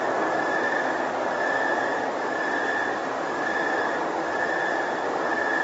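Night insects calling outdoors: one repeated chirp-like tone pulsing evenly a little more than once a second over a steady background hiss.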